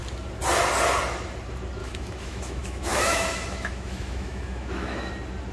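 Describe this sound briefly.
Breathing close to the microphone.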